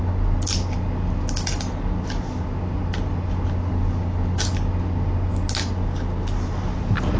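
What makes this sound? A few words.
hum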